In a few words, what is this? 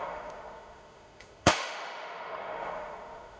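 pistol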